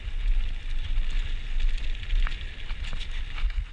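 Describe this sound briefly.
Mountain bike riding fast down a dirt singletrack: wind rumbling on the camera microphone over the tyres' hiss on dirt, with scattered knocks and rattles from the bike over bumps.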